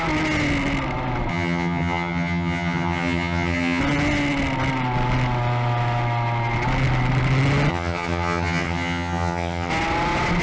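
Racing motorcycle engine heard from onboard at high revs, its pitch repeatedly climbing and then dropping as the rider accelerates, shifts and brakes through the bends, over a steady rush of wind noise.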